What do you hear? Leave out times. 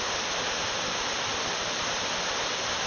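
Waterfall plunging over a rock ledge into a pool after heavy rain.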